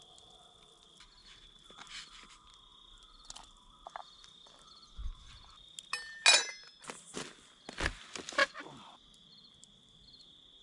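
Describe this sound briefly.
Metal clinks and knocks of a camp cooking pot and its lid being handled on a grill over a campfire.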